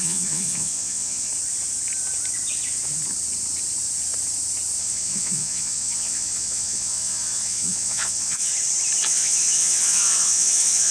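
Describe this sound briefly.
Steady high-pitched insect chorus throughout.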